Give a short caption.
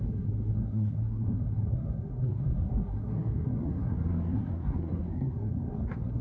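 Low, steady rumble of cross traffic passing outside, heard muffled from inside a stopped electric car's closed cabin, with a few faint clicks.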